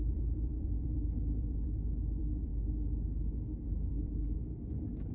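A lorry driving steadily along a road, heard from inside the cab: a constant deep rumble of engine and road noise.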